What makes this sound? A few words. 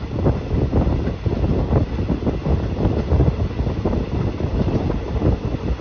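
train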